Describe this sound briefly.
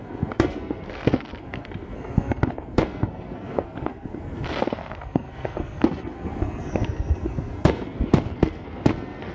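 Fireworks going off: many sharp bangs and pops at irregular intervals.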